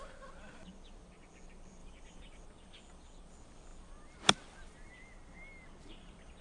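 A golf club strikes the ball once, a single sharp click about four and a half seconds in, on a short approach shot of about 50 yards.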